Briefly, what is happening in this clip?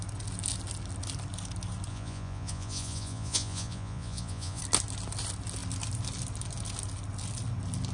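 Plastic bubble-wrap packaging crinkling and tearing as it is cut open with a serrated folding knife and pulled apart, with scattered sharp clicks, over a steady low hum.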